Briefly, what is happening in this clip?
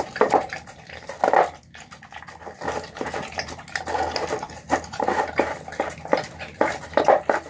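Dog eating soft, wet food from a plastic bowl: an irregular run of wet smacking, licking and chewing, with a few louder clicks scattered through.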